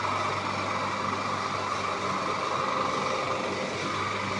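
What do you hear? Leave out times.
35mm cinema projector running: a steady mechanical whirr and hum that holds at an even level.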